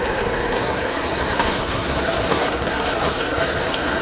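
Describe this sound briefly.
A 3D-printed mini RC snow blower's motor and impeller whine steadily while it throws snow. The pitch sags and recovers a couple of times as the load changes.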